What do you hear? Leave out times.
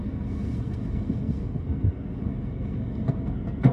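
A steady low rumble.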